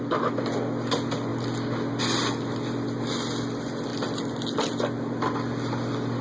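Light rustling and a few soft clicks and knocks from gift bags and toys being handled, with a brief burst of crinkling about two seconds in, over a faint steady hum.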